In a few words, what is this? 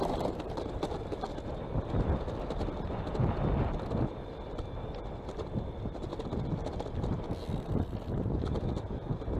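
e-bike ride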